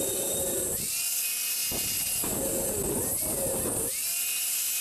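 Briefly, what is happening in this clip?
Angle grinder with a cutoff wheel cutting through steel rectangular tubing: a loud, steady, high-pitched cutting noise.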